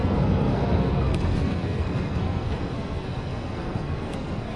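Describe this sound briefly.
Engine and road noise of a moving vehicle heard from inside its cabin: a steady low rumble.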